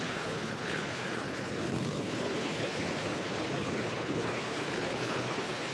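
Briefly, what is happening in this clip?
Several pit bike engines running together, revving up and down in pitch as the riders pull away and ride the track.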